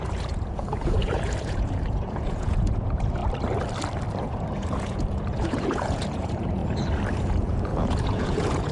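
Double-bladed paddles dipping and splashing beside an inflatable tandem kayak, with wind rumbling on the microphone.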